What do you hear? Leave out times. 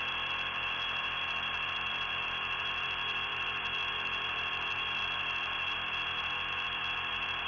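Sonified molecular-dynamics data: the velocity of one silicon atom near a silicon–germanium interface, along the direction parallel to the interface, played as sound. Its pitches are the atom's lattice vibrations scaled down into hearing range, heard as a steady drone of many held tones with a bright high whine as the loudest part.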